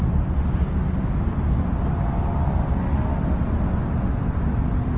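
Outdoor ambience: a steady low rumble with faint, high-pitched insect chirps and a thin insect whine above it.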